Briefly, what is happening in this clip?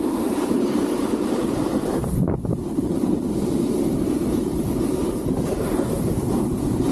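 A snowboard carving down groomed snow: the board's edges scrape and hiss steadily across the surface, with now and then a short knock as it hits bumps. Wind rushes over the body-mounted camera's microphone.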